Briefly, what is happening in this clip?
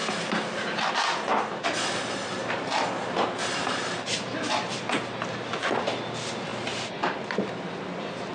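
Bakery work sounds: irregular sharp clicks, taps and knocks of hand tools and dough being handled on a wooden workbench and metal trays, over a steady low hum of kitchen equipment.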